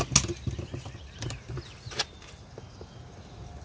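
Scattered clicks and knocks of hand work on an old outdoor hose faucet, an attempt to unscrew it from its copper pipe, over a steady low rumble. The faucet does not come loose.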